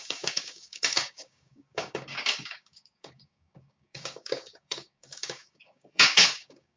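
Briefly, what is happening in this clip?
Plastic shrink wrap and packaging crinkling and tearing as a hobby box of hockey cards is unwrapped and opened, with cardboard being handled, in irregular bursts.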